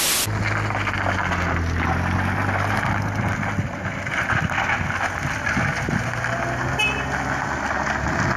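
A car engine running at a steady low pitch under a rough crackling noise, after about a second of loud hiss at the start. A brief high chirp comes about seven seconds in.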